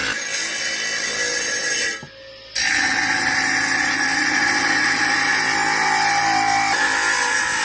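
Animal horn being ground against a spinning abrasive disc on an electric motor's spindle: a loud, steady grinding hiss with a whine in it. It breaks off for about half a second a little over one and a half seconds in, then resumes.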